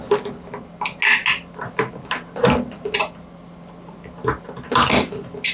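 Knife blade cutting around the warmed rubber sheath of a gas hose next to its brass connector: scattered short scrapes and clicks, the loudest about a second in and again near the end.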